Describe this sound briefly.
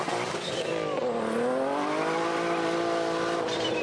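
Modified sports cars' engines revving hard, their pitch rising and falling.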